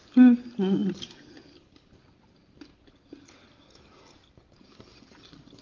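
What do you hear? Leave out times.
Close-miked eating sounds: lamb neck chop meat being chewed and sucked off the bone, with wet mouth noises and smacking.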